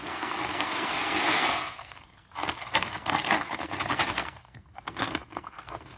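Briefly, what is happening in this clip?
Shelled corn poured from a feed bag into a metal deer-feeder drum.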